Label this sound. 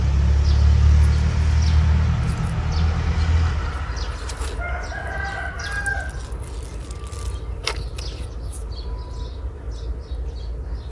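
rooster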